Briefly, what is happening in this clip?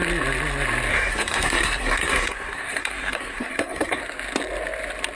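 Mountain bike riding along a dirt trail, with heavy wind and rumble on the microphone and a man singing "la-ri la-ri" along the way.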